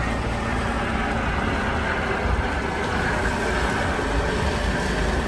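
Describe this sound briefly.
Steady wind rumbling on the microphone over a continuous wash of noise, with no clear rhythm or single event standing out.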